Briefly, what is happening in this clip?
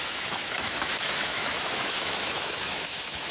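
Rustling and crackling of large broad leaves and forest undergrowth as a person pushes and moves through the brush, with a few sharp clicks.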